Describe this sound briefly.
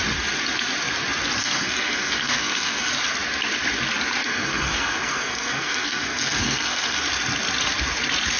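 Tap water running steadily into a sink while soapy hands are rinsed under the stream, with a few small splashy clicks.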